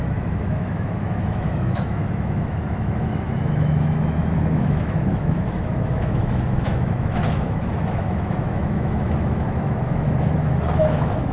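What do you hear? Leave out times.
Scania L113CRL single-deck bus's 11-litre six-cylinder diesel engine running under way, heard from inside the saloon. The engine note rises and falls.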